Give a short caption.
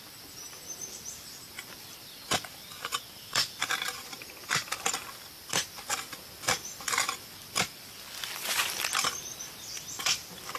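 A hand digging tool chopping into dry, clumpy earth.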